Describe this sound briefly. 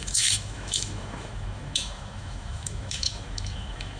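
Handling noise from a coiled black cable and a small plastic tool: scattered light clicks and rustles.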